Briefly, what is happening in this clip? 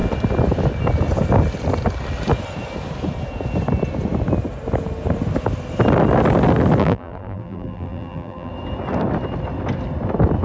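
Bobcat compact track loader working: its diesel engine running with clanking, clattering tracks and knocks from the machine moving dirt and debris.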